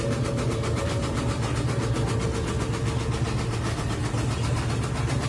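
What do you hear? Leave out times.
Homemade tobacco-shredding machine running steadily on its half-horsepower electric motor: a loud, even hum with a fast, regular rattle from the spinning mechanism.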